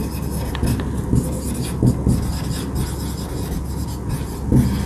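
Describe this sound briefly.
Marker pen writing on a whiteboard: faint scratching and squeaking of the felt tip across the board, with light taps here and there as strokes start and end.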